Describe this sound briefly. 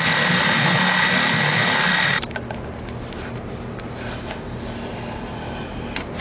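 Electric drill boring holes into a wooden box panel with a twist bit.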